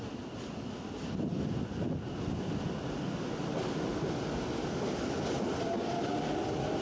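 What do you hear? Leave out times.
Tokyo Metro 10000 series electric train pulling out and gathering speed, its traction motors whining up in pitch over a growing rumble and wheel clatter.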